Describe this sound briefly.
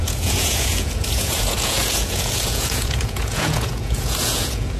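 Plastic packaging of a new hydraulic cylinder seal kit crinkling as it is handled and laid on the workbench.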